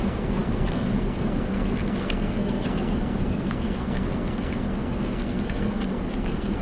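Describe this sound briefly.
Steady mechanical din of silk-reeling machinery in a steam-filled mill: a constant low hum under an even rushing noise, scattered with light clicks.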